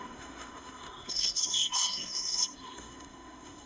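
Birds chirping: a short burst of high, rapid twittering starting about a second in and lasting about a second and a half, over a faint outdoor background.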